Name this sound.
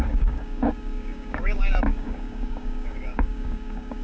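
electrical hum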